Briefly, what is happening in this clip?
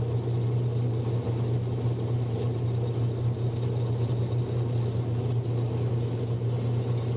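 Massey Ferguson 16 combine harvester running under load while cutting grain, heard from inside its cab: a loud, steady low drone of engine and machinery that does not change.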